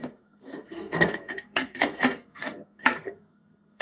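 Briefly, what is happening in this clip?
Stainless steel pressure-cooker lid being set onto the pot and shifted to seat it: a string of metallic clinks, knocks and scrapes.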